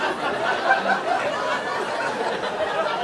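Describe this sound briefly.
Theatre audience laughing at a comedian's punchline, many voices at once.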